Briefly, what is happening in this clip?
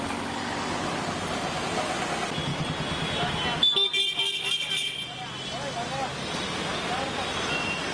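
Busy street traffic with vehicle horns tooting several times, and people talking.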